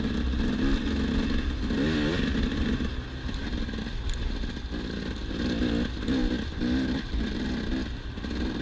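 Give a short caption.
2008 KTM 300 EXC two-stroke single-cylinder engine being ridden hard, revving up and down with the throttle, with the clatter of the bike over rough ground.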